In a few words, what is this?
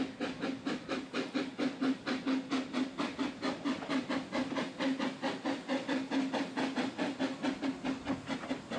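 steam locomotive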